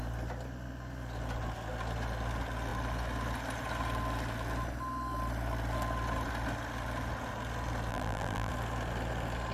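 A Bobcat E35i mini excavator's Kubota three-cylinder diesel runs steadily while the machine travels on its rubber tracks. A high beep sounds on and off several times.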